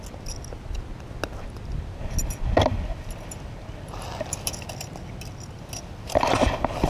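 Small metallic clinks and rattles as a spinnerbait's blades and hook are handled while unhooking a largemouth bass, with a louder short knock about three seconds in and a cluster of knocks and rustles near the end.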